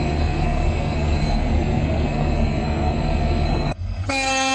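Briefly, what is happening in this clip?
WDP4-class diesel-electric locomotives idling at close range, a steady low engine rumble.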